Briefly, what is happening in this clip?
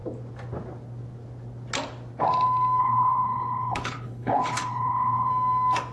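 A plastic Connect Four chip clicks into the board. A solenoid clicks.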